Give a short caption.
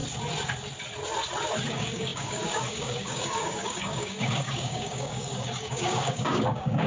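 Kitchen tap running into the sink while things are rinsed under it.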